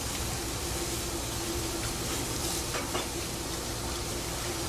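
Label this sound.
tap water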